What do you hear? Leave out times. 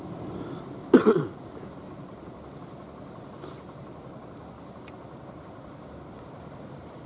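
Steady wash of waves with a wooden fishing boat's engine running as it crosses the surf.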